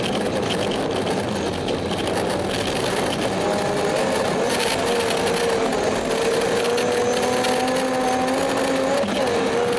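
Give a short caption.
BMW 325i rally car's straight-six engine running hard at high revs, heard from inside the cabin, over a steady hiss of tyres and road noise.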